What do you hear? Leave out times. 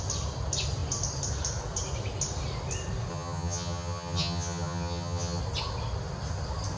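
Outdoor ambience: many short, high bird chirps scattered through, over a steady high insect hum and a low rumble.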